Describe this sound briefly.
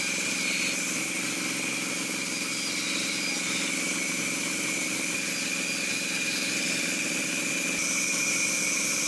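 Band saw running steadily as it rips an acacia timber lengthwise, with a constant high whine over the motor's hum.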